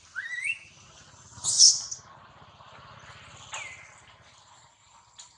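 High-pitched wild animal calls: a short rising call, a loud sharp chirp about one and a half seconds in, and a falling call about three and a half seconds in, over a faint steady high tone.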